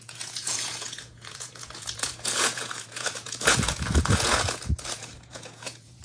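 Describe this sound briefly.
A sealed trading-card pack being torn open.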